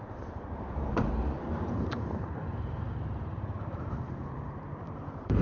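Motorcycle engine idling quietly in traffic, with two sharp clicks about one and two seconds in. About five and a half seconds in, loud wind rush and engine noise from riding at speed start abruptly.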